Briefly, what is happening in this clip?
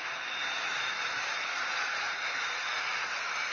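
Simulated gas-turbine sound from the sound-equipped HO model RTG turbotrains.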